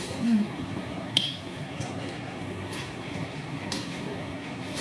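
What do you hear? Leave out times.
Eating and handling food at a table.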